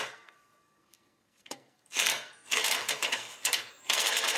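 Ratchet wrench clicking in quick runs as the new exhaust header downpipe is bolted up: a short burst at the start, a pause of about a second and a half, then longer runs of rapid clicks.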